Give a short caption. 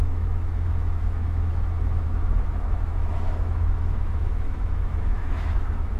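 Car driving along city streets: a steady low rumble of engine and road noise.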